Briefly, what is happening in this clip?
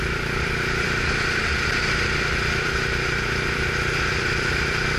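Motorcycle engine running while riding, heard from an on-board camera.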